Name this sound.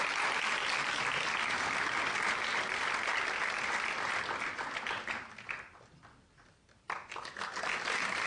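applause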